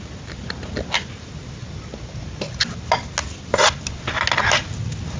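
Handling noise of fingers working a fishing hook, fishing line and small scissors: a few faint ticks, then a cluster of sharper clicks and short rustles from about two and a half to four and a half seconds in.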